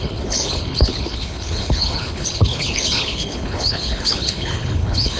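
Wild birds calling, a steady run of short, high chirps over soft outdoor background noise. Three short, dull thumps, the loudest sounds, come about half a second, a second and a half and two and a half seconds in.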